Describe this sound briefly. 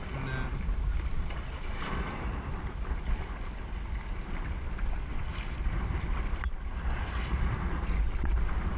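Raft paddles dipping and splashing in the river as a crew paddles an inflatable raft, with wind buffeting the microphone throughout.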